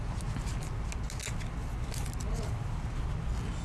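Foil trading-card packs and cards being handled: a scatter of short, sharp clicks and crinkles, bunched together about a second and a half and two seconds in, over a steady low room hum.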